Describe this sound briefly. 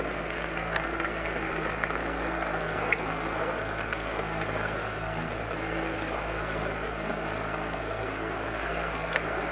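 Outboard motor on a small inflatable boat running steadily at low trolling speed, with water rushing along the hull. A few light clicks stand out above the hum.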